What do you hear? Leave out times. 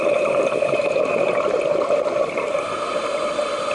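Underwater sound picked up by a diver's camera.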